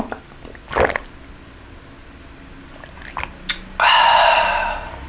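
A man drinking down a shot of soju: gulping and small mouth sounds, a sharp click about three and a half seconds in, then a breathy exhale lasting over a second that cuts off just before the end.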